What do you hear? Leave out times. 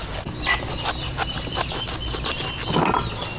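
Chickens clucking, mixed with frequent short clicks and scrapes of a small knife cutting and trimming the rind of a pineapple.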